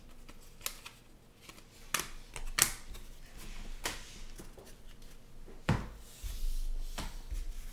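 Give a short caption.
Trading cards clicking and sliding against each other as they are sorted.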